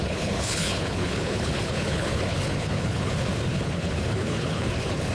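Double-stack intermodal container train rolling past, its well cars and wheels making a steady low rumble, with a brief hiss about half a second in.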